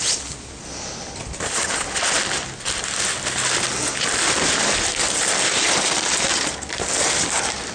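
Irregular crinkling and rustling of the bed tent's white fabric air adapter as it is handled and shaken open by hand.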